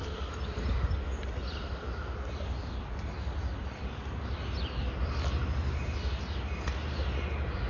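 Birds chirping now and then over a steady low rumble.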